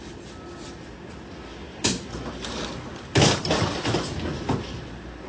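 Knocks and clatter of junk being handled in the empty cargo box of a U-Haul box truck: one sharp knock, then a quick run of loud bangs and rattles about three and a half seconds in.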